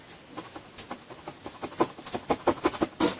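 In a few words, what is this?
paper handling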